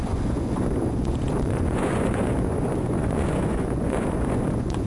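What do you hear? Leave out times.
Wind buffeting the camera's microphone in a steady rumble, mixed with the hiss and scrape of skis running over snow on a downhill run.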